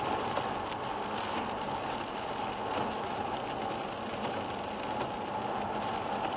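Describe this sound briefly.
Steady road noise of a car driving on a wet highway in rain, heard from inside the cabin: tyres hissing on wet asphalt and rain on the windscreen over a constant hum.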